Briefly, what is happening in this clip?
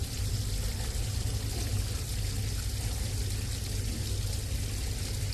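Small indoor waterfall: water pouring steadily off a rock ledge and splashing onto pebbles below.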